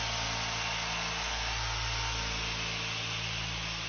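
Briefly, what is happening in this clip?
Electric car polisher running steadily.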